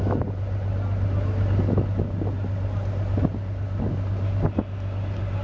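Motorboat engine running with a steady low drone as the boat moves across the harbour, with wind buffeting the microphone.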